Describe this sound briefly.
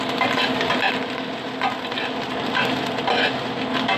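Chopped green bell pepper sizzling in hot oil in a stainless steel pot, with a spoon scraping and clinking against the pot now and then as the pieces are stirred.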